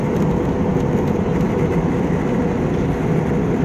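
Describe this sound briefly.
Steady roar of a jet airliner in cruise flight, engine and airflow noise heard inside the cabin, even and unchanging, with a faint steady hum under it.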